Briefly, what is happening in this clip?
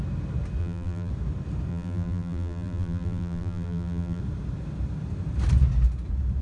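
Jet airliner taxiing after landing, heard from inside the cabin.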